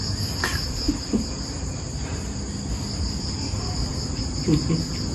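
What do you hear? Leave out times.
Crickets chirring steadily, a continuous high trill.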